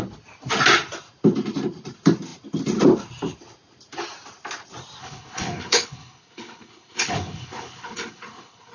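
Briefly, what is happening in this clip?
Irregular knocks, clacks and scrapes of white particleboard furniture panels being handled and fitted together by hand.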